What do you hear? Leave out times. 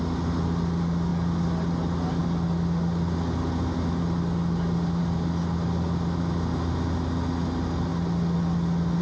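Airplane engines heard inside the passenger cabin.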